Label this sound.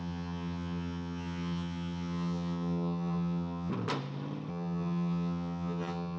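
car engine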